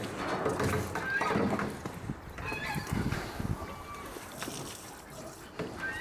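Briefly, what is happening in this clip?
Water sloshing and splashing in a metal tub as a brown bear moves about in it and handles a garden hose, in irregular bursts.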